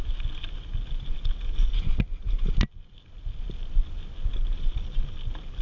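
Mountain bike riding over a dirt forest trail: a steady rumble and rattle from the ride, with two sharp knocks about half a second apart midway through, after which it goes briefly quieter.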